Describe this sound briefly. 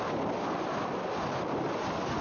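Strong wind blowing across the microphone, a loud steady rush.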